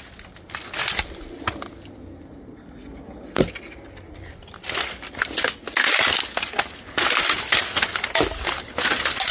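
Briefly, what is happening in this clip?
Dry dead stems and twigs crackling and snapping as someone pushes through dense overgrowth, in irregular clusters of sharp crackles.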